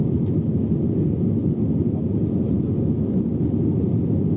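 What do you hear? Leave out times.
Airbus A320 cabin noise during the climb after takeoff: the engines and rushing air heard from inside the passenger cabin as a steady low rumble.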